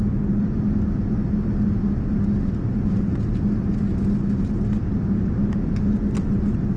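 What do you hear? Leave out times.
Steady cabin rumble of a Boeing 787-9 airliner with its engines running, carrying a constant low hum.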